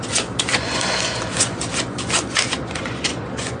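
A deck of oracle cards being shuffled by hand, with irregular soft slaps and clicks of the cards, and cards set down on a wooden table.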